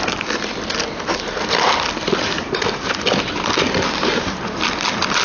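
Crinkling and rustling of the packaging of a set of genuine Toyota piston rings being opened by gloved hands. There is a sharp crackle about one and a half seconds in and a denser patch of crinkling near the end.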